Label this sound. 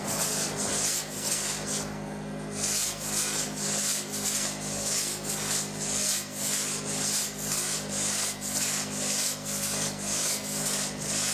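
crosscut saw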